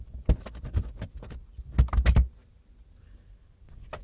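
Metal parts of a car starter motor knocking and clicking as the housing is handled: a run of light knocks, then a louder cluster of knocks about two seconds in.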